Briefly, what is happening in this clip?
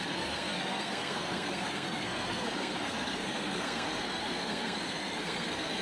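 Small forest waterfall cascading over boulders.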